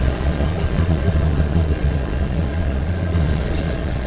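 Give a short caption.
Freight train's cars rolling steadily past a grade crossing with a low, even rumble, heard from inside a car.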